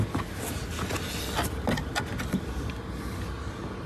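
A handful of short, sharp plastic clicks and knocks from hard interior trim of a Land Rover Defender 110's rear cabin being handled, over a faint steady low hum.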